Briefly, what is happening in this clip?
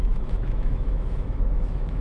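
Low engine and road rumble heard from inside a car, steady and loud.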